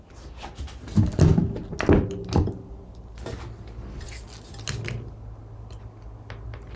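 Handling knocks from an FPV quadcopter being picked up and turned over by hand: two loud thunks about a second and a half and one and a half seconds in, then lighter knocks and clicks.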